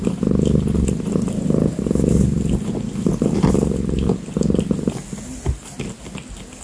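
Domestic cat purring steadily, fading away about five seconds in.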